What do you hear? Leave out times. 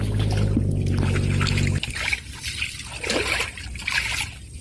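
Shallow river water trickling and sloshing as a fine-mesh fishing net is handled in it, with a few small splashes.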